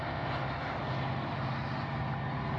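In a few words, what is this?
diesel locomotive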